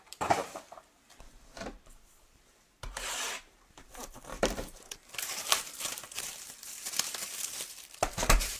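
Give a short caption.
Plastic wrapping torn and crinkled by hand as sealed football trading-card boxes are opened: irregular tearing rustles with a few sharp clicks.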